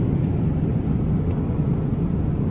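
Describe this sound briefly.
Steady cabin noise of a Boeing 787 airliner in flight: an even, deep rumble of engines and airflow.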